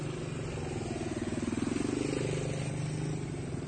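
Motorcycle engine running at low speed close by, growing louder about halfway through as it passes, over a steady engine hum.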